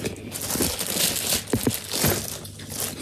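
Clear plastic bag crinkling and rustling as it is pulled back off a hard carry case, with one sharper crackle a little under two seconds in.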